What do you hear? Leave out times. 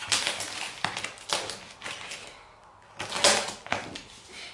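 Brown paper packing tape being ripped and peeled off a cardboard box in a series of irregular tearing and crinkling bursts.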